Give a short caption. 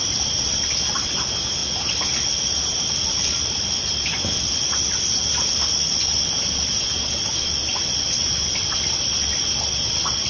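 Night insects, likely crickets, keeping up a steady high trill, with a faint patter of rain dripping on wet pavement underneath.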